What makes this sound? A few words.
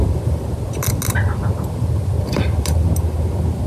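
hand weeding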